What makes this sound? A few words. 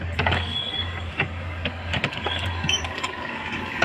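plastic trim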